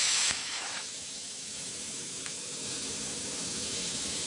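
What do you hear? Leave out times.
Everlast PowerPlasma 82i plasma cutter at 20 amps piercing and cutting 14-gauge sheet steel.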